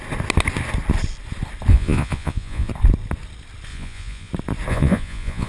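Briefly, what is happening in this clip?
Water rushing and splashing along the hull of a Hobie Wave catamaran under sail.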